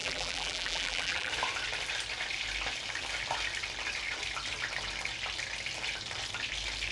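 Batter-coated mushroom pieces deep-frying in hot oil in a kadai, giving a steady crackling sizzle. A few light clicks come from a metal ladle as the pieces are stirred and lifted out.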